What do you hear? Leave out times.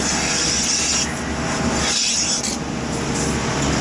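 Milking parlor vacuum machinery running steadily, with several surges of hissing air as a milking unit's teat cups are put onto a cow's teats.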